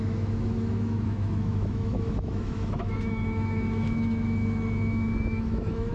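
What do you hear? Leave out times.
John Deere 1010G forwarder running steadily, its diesel engine humming under the hydraulic whine of the crane as the empty grapple swings out and lowers.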